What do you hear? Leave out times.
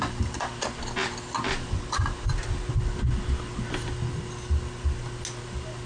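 Scattered light clicks and small knocks as a rubber gasket is worked off the metal case of an old fuel gauge by hand, over a faint steady low hum.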